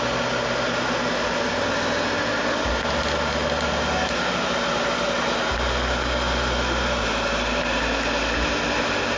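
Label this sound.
hair dryer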